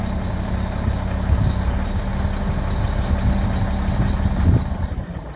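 Scania P380 tipper truck's diesel engine running steadily while its hydraulics raise the tipper body, with a thin, steady high whine that stops about five seconds in.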